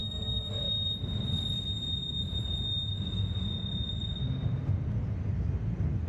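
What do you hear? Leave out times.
Double-stack intermodal train of container well cars rolling past at close range: a steady low rumble of wheels on rail.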